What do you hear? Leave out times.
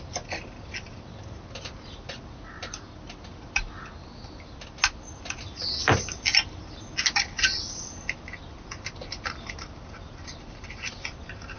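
Hobby scalpel cutting and scraping flash off a thick styrene plastic model part.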